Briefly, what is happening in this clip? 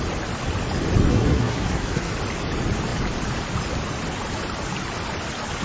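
Steady rain with rolling thunder.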